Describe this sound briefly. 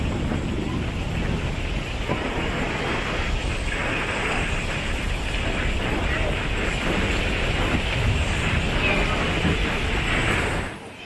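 Seaside ambience: wind buffeting the microphone over a steady wash of small waves on a rocky shore.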